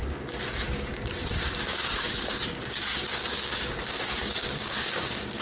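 Small plastic bags of diamond painting drills crinkling and rustling irregularly as they are handled and sorted.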